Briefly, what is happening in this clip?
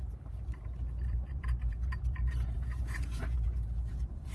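Scattered light metallic clinks and knocks as bolts and the alternator and A/C compressor bracket are handled and fitted by hand.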